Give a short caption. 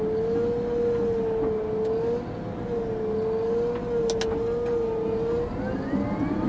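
Caterpillar D6 bulldozer's diesel engine running under load, heard from inside the cab, its pitch wavering gently up and down as the dozer pushes slowly. A few short sharp clicks stand out over the steady rumble.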